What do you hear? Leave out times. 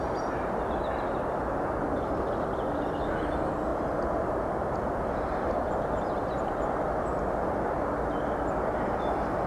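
Steady low rushing background noise with faint, scattered chirps of small birds.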